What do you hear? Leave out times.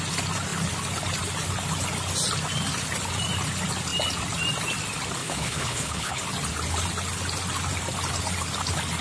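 River water trickling and flowing steadily.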